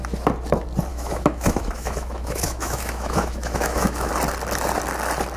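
Cardboard LEGO set box being opened by hand: its end flap pulled and torn open, with cardboard scraping and crinkling and many small clicks as the box is handled.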